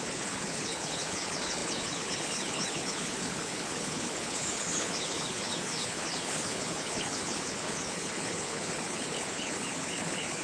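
Steady rush of a mountain stream, with a small songbird calling over it in three runs of quick, high chirps.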